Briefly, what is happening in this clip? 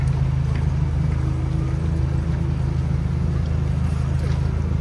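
An engine idling steadily, a constant low hum with no change in pitch, with a few faint clicks now and then.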